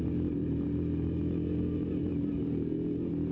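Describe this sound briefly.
Yamaha Grizzly 700 ATV's single-cylinder engine pulling steadily up a rocky hill climb.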